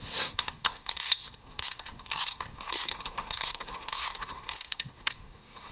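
Hand ratchet wrench clicking in repeated bursts of quick strokes as bolts are run down on a two-stroke jet ski engine. The clicking dies away about five seconds in.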